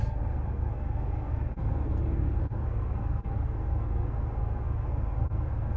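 Car engine idling, a steady low rumble heard inside the cabin, with a few faint clicks.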